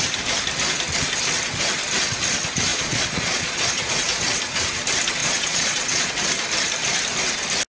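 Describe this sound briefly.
Carton batch coding machine (contact coder) running, cartons feeding through its rollers in a dense stream of rapid ticks over a steady mechanical whir.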